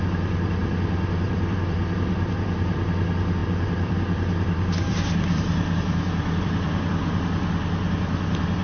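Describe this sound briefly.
Mercedes-Benz Citaro C2 LE Ü city bus standing and idling: its OM 936 six-cylinder turbocharged diesel engine runs steadily at idle.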